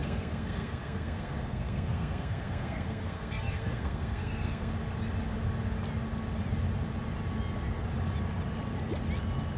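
The Bastø Fosen car ferry's engines running in a steady low rumble with a faint hum as it lies at the ferry berth. A few faint high chirps sound over it.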